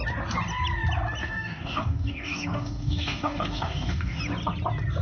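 Backyard chickens clucking, with chicks peeping and a long rooster crow about half a second in, plus a few sharp taps in the middle.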